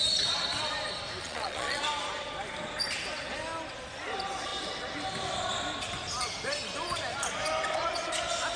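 Basketball game sounds in a large gym: a basketball bouncing on the hardwood court amid the overlapping chatter and calls of players and spectators, echoing in the hall.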